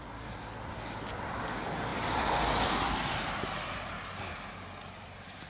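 A car driving past on the road alongside, its tyre and engine noise swelling to a peak about two and a half seconds in and then fading away.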